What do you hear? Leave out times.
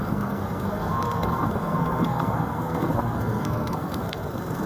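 City street traffic noise heard while moving along the road.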